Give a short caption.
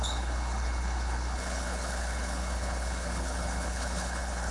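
Desktop laser cutter running with its fans, a steady low hum with a deep drone underneath.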